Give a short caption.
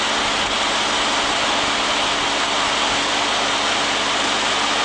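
RENFE class 354 diesel locomotive hauling a Talgo Pendular train as it approaches and passes close by.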